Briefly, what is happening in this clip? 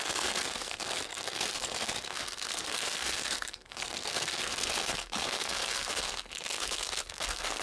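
A clear plastic bag packed with small packets of diamond-painting drills crinkling as it is handled and pressed flat. The rustling comes in irregular bursts with short pauses between.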